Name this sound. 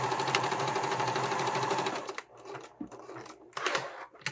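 sewing machine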